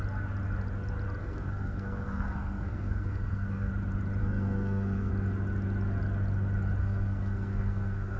Stolbergallee, Paderborn, Deutschland - Unter Wasser am Rothebach
where
you are not supposed
to go
but unter
the most beautiful play of
water and light
a bridge
between
pleasure and pleasure
even the dogs
won't notice you